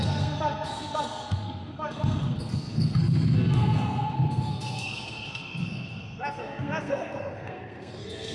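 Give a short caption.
A basketball dribbled and bouncing on a hardwood court in an echoing gym, with players' voices calling out over the play.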